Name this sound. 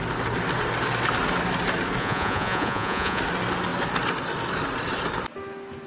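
toy train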